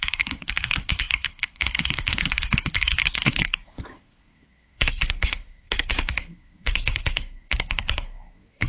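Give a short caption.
Typing on a stock Akko ACR TOP 75 acrylic mechanical keyboard with Akko Crystal Wine Red switches and MDA-profile keycaps.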